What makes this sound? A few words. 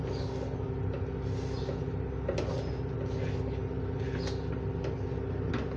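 wooden spoon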